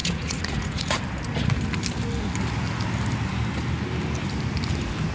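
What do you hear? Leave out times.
Steady noise of road traffic passing, with scattered small clicks and rattles throughout.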